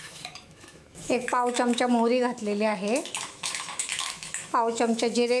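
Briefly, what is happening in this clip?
Hot oil in a black iron kadhai crackling and sizzling as spice seeds go in for a tempering (phodni).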